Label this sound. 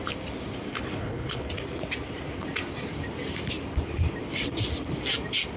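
clicks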